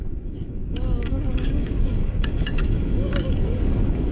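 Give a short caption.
Wind buffeting a selfie-stick camera's microphone in flight: a loud, uneven low rumble that swells and dips, with scattered small clicks.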